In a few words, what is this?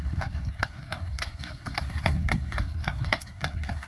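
horse hooves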